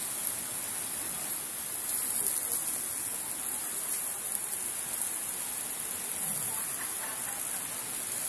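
Ono fillets sizzling on a hot grill grate: a steady hiss.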